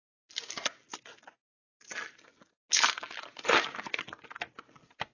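Wrapper of a 2021 Topps Heritage baseball card pack being torn open and crinkled by hand, in several short bursts of crackling, loudest a little past the middle.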